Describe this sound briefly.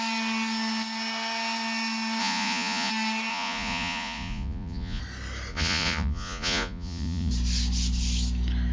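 Electric orbital sheet sander running on a pine handrail and newel post: a steady, even-pitched buzzing hum with a few brief scuffs as it is worked over the wood.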